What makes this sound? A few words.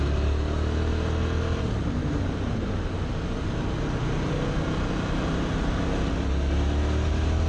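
train horn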